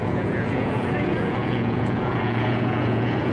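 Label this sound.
engine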